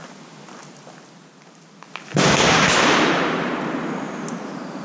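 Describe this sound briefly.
Three rifle shots.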